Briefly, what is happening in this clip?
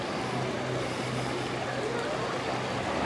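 Swimming pool water feature running: water trickling and splashing steadily into the pool, over a steady low hum.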